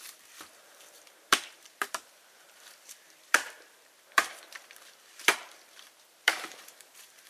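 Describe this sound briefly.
Chopping wood with a blade.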